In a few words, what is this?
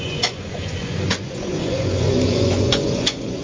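screwdriver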